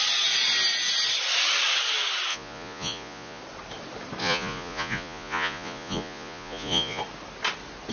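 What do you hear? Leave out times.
Hand tools working a steel square tube: scattered metallic clicks and taps.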